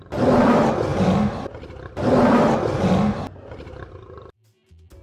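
A lion roaring twice, each roar lasting about a second and a half, the second starting just after the first ends.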